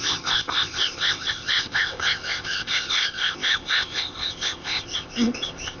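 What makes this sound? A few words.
chirping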